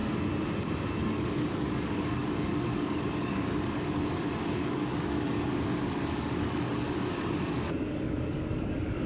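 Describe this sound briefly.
Multirotor drone's motors and propellers humming steadily, a whine with several pitches stacked on one another.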